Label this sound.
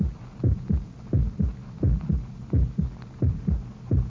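thumping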